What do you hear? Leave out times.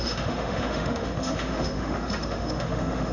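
Kobelco SK150LC excavator running on its Isuzu four-cylinder turbo diesel while its steel-tracked undercarriage clanks and clicks as the machine moves. Short high squeals of metal on metal come and go throughout.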